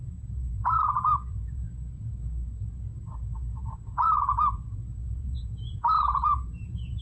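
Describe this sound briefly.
Zebra dove decoy calling.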